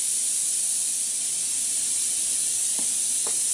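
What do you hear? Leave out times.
Gas brazing torch flame hissing steadily at the joint while a steel post is silver-brazed to an angle-iron arm.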